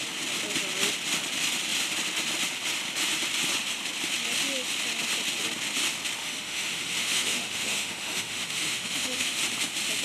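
Ground fountain firework spraying sparks with a steady loud hiss and dense crackling.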